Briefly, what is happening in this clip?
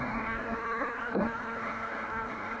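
Electric heat gun running, a steady whir of its fan motor and blowing air.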